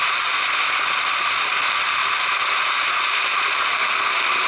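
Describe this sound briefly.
Wind and road noise of a turbocharged 1993 Ford Probe pulling hard downhill at 13.8 psi of boost: a steady rushing hiss that keeps getting louder and brighter as the car gains speed.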